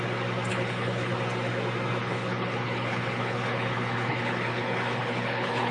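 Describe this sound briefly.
Kenwood MW450 microwave oven running on high power while heating food: a steady, even hum.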